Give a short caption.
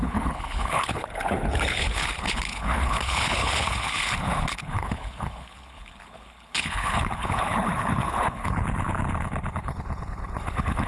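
Water rushing and splashing around a stand-up paddleboard as it rides a wave, heard muffled through a board-mounted action camera's housing.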